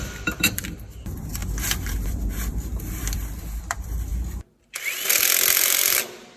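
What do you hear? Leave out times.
A run of sharp metallic clicks from hand work on the machine.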